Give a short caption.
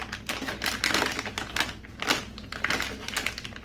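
Crinkling and crackling of a silver anti-static plastic bag being handled as a circuit board is slid back into it, with dense irregular crackles.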